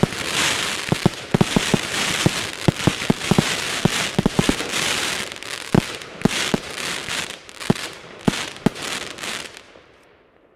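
Fireworks crackling and popping as gold crackling stars burst over a steady hiss. The sound thins out and dies away to near silence about ten seconds in as the last effect burns out.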